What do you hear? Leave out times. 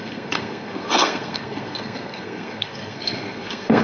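Eating utensils knocking and scraping against a bowl or plate.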